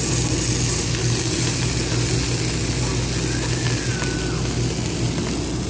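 Burger patties sizzling on a wire grill over glowing charcoal, a steady hiss.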